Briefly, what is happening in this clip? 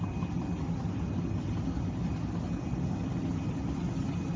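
Automatic folder gluer for corrugated cardboard boxes running: a steady mechanical hum with a rapid, regular clicking from the feeder as blanks are fed.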